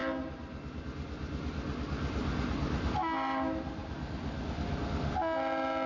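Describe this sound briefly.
Diesel freight locomotive's multi-chime air horn sounding the grade-crossing signal: two long blasts, a short one and a final long one, over the low rumble of the approaching locomotive's engine. Before that, freight cars roll past with wheel clatter.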